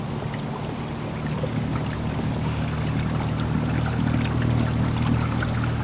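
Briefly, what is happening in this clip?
Water moving along the hull of a Hobie Pro Angler kayak as it glides over flat water.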